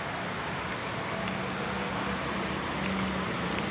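Steady rushing of a shallow river flowing over rocks, with a faint low hum coming and going.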